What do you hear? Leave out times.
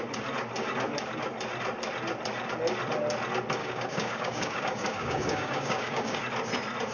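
An old cast-iron taffy cutting-and-wrapping machine running.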